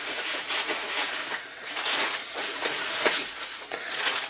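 Packing peanuts rustling and clattering as handfuls are scooped out of a box, in irregular rustles that come and go, louder about two seconds in and again near the end.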